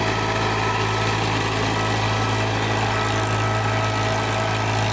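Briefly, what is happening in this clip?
Diesel tractor engine running steadily under load while it pulls a rotary tiller (rotavator) through dry, ploughed soil.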